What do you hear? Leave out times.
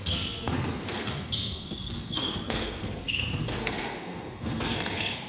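Squash rally: the ball cracking off rackets and the court walls in a quick run of sharp hits, with short high squeaks of court shoes on the wooden floor between them.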